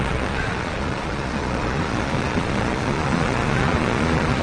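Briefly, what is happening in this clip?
Ocean surf washing in the shallows.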